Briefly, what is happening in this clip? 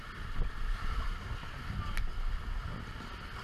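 Whitewater rapids rushing past an inflatable raft, with wind and splashing buffeting the microphone.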